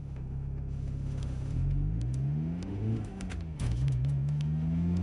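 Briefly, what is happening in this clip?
Audi A3 1.9 TDI four-cylinder turbodiesel heard from inside the cabin while accelerating hard. The engine note climbs and dips sharply at two gear changes, with light cabin rattles.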